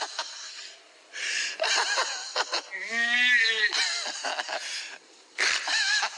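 Wheezy, breathy laughter in short bursts, with a drawn-out vocal cry about three seconds in that rises and then falls in pitch.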